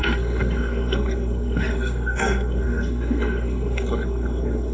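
A person quietly chewing a bite of parmesan-crusted tilapia, with a few soft clicks near the start and one sharp click about two and a half seconds in.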